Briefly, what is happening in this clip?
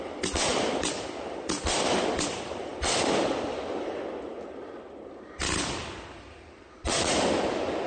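PowerBlast 50 Shades of Silver 30-shot firework cake firing.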